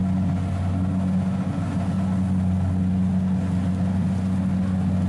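Kubota DC-70 combine harvester's diesel engine running at a steady pitch while the machine cuts and threshes rice, a constant low drone.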